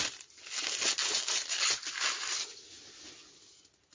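Plastic shrink-wrap being torn open and crinkled off a sealed eyeshadow palette, crackling and tearing for about two and a half seconds, then fading away.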